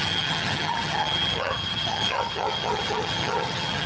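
Steady low drone of CSX diesel freight locomotives passing slowly, with a dog barking in a quick run of about ten short yips from about a second in.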